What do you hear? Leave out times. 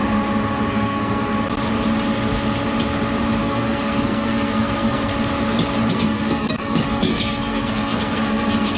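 Stir-frying in a wok over a gas burner.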